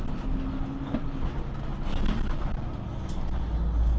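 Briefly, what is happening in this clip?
Mercedes-Benz Citaro G C2 Euro 5 articulated diesel bus under way, its engine running with the pitch shifting as it pulls.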